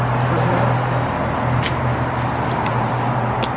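Steady street traffic noise with a constant low engine-like hum, and a couple of faint clicks a little after one and a half and two and a half seconds in.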